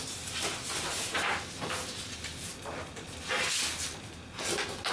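Sheets of paper being handled and rustled on a tabletop, in a few short bursts, the loudest near the end.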